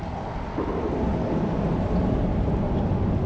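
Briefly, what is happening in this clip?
Steady low rumble of road traffic on the bridge overhead.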